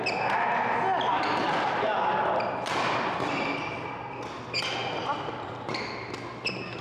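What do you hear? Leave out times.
Badminton rackets hitting a shuttlecock during a doubles rally in a large sports hall.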